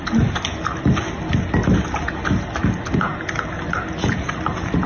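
Dogs eating from dishes: irregular wet licking, lapping and chewing smacks.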